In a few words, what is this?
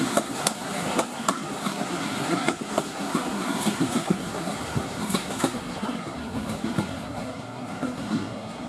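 train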